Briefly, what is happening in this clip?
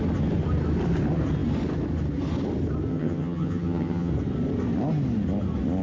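Engines of a slow procession of sport motorcycles running at low speed close by, several bikes at once.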